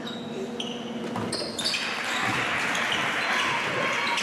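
Basketball game sounds in a gymnasium: sneakers squeaking on the hardwood floor, with spectators' voices and shouts growing louder about two seconds in as play resumes.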